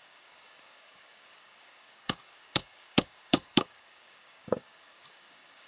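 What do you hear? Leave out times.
Five sharp hammer blows in quick succession on a metal hand punch held upright on a leather belt over a wooden post.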